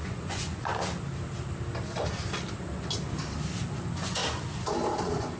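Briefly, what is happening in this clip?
Light knocks and clatters of items being handled at a kitchen counter and sink, about seven separate ones, over a steady low background rumble.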